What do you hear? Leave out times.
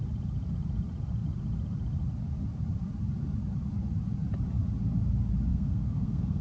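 A steady low rumble with a few short sharp clicks.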